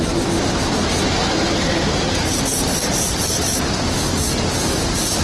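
Fingers rubbing soft pastel into rough asphalt to blend it, with a run of short strokes, about three a second, in the middle, over a steady low rumble.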